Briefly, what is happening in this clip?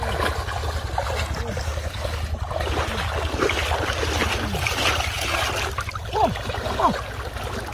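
Shallow river water sloshing and splashing around a wading man's legs, a landing net and a metal pot.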